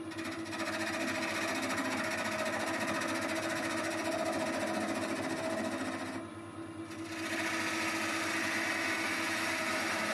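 Wood lathe running with a stone pine blank, and a turning tool cutting its spinning end face: a steady hum under a continuous hiss of cutting that starts just under half a second in. The cut stops briefly about six and a half seconds in, then resumes.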